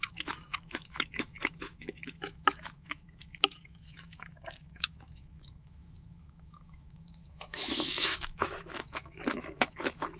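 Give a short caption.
Close-miked chewing of rice and soy-sauce-marinated raw shrimp wrapped in a sheet of seasoned laver: dense wet, sticky mouth clicks and soft crunches.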